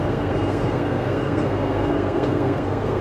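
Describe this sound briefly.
Steady mechanical room noise.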